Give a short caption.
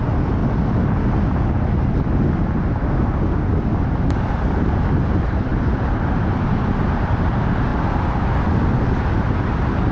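Steady low rumble of a car driving, road and wind noise.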